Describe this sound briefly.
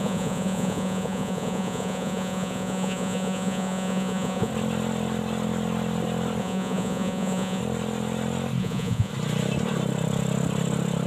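Suzuki Satria FU 150cc single-cylinder motorcycle engine in a homemade buggy, running at a steady speed while driving.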